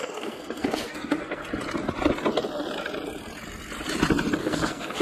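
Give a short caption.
Giant Reign E+ electric mountain bike riding along dirt forest singletrack: steady tyre rumble over the trail, with irregular rattling clicks from the bike.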